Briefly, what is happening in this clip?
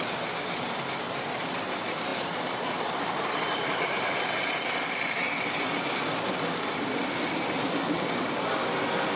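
Electric model train running along the track, a steady rumble and rattle.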